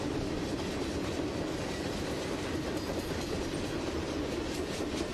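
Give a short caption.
Freight cars of a long train rolling past close by: a steady, loud rumble of steel wheels on the rails, with faint high ringing tones above it.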